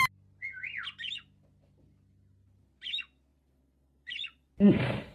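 Three short, thin chirping calls of a green Amazon parrot, spaced a second or two apart. It opens with the end of a loud high-pitched squeal, and near the end a louder, busier stretch of sound cuts in.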